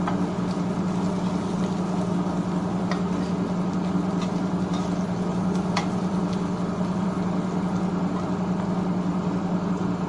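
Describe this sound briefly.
Chopped onions and cumin seeds frying in oil in a nonstick pan: a sizzle with scattered crackles and occasional spatula stirring, over a steady low hum.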